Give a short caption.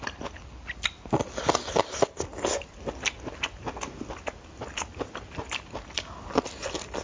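Close-miked crunching and chewing of roasted, chili-dusted bamboo shoot, a dense crackle of bites with several louder bouts of crunching.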